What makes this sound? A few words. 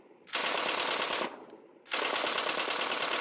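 machine gun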